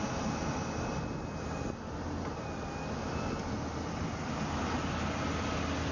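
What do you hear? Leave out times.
A GMC C5500 bucket truck's Duramax 6.6 L V8 diesel running steadily while the hydraulic aerial boom moves.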